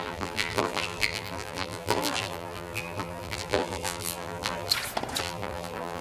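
Tennis serve and rally on a hard court: the racket strikes the ball with a sharp pop right at the start, then hits come back and forth about every second or so, with short high squeaks of shoes on the court between them.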